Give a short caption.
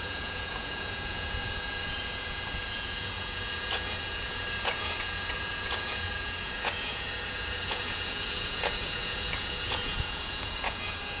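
Okamoto surface grinder running: a steady motor whine over a low hum.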